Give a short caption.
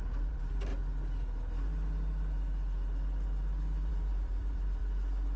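Diesel engine of a loader running hard, its speed stepping up and down several times as the machine is driven.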